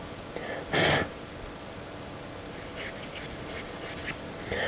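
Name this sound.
scratching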